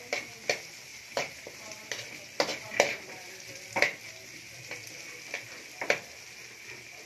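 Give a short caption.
Garlic, ginger and onion sizzling in hot oil in a pan as they are sautéed, with a steady hiss.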